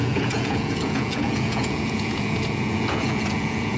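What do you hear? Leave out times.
Hitachi amphibious excavator's diesel engine running steadily under load as the machine hauls itself up a muddy bank on its pontoon tracks, with the track chains clanking and creaking. Now and then there is a louder metallic knock.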